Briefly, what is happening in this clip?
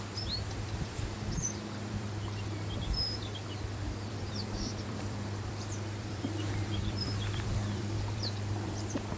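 Small birds chirping in short scattered calls from the reeds, over a steady low hum.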